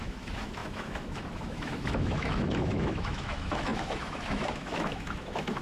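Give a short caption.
Wind buffeting the microphone and water rushing and splashing along the hulls of an A-Class racing catamaran under sail.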